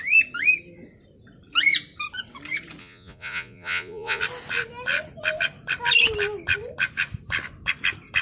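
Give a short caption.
Caged birds calling: short runs of sharp rising chirps over a soft low call that repeats steadily.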